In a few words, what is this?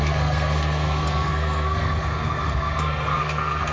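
tractor engine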